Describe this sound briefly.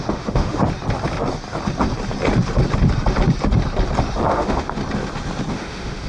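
Mountain bike riding a dirt trail: a steady rush of tyre and riding noise, full of rattles and knocks from the bike going over rough ground.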